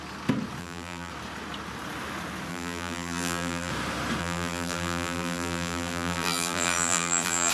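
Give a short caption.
Diesel dump truck running at a roadside tip.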